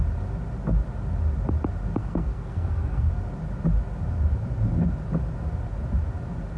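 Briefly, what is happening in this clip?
Gusty storm wind buffeting a car, heard from inside the cabin as a low, uneven rumble that swells and eases, with scattered light taps on the glass.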